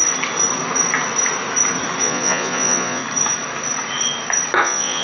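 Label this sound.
hand saw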